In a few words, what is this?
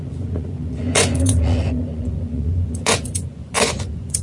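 coins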